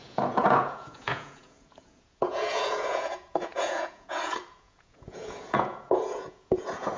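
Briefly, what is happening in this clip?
Knife scraping grated lime zest off a wooden chopping board into a bowl, in short rasping scrapes with several sharp knocks of the board and knife.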